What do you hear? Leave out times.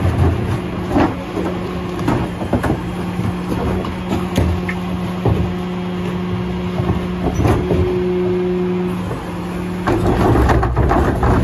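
Mack LR McNeilus rear-loader garbage truck running with a steady hum while carts are emptied into its hopper: irregular knocks and clatter of plastic carts and falling trash.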